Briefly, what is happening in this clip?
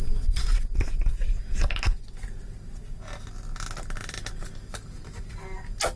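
Close handling sounds of a plastic toothpaste tube squeezed out into a small glass bowl.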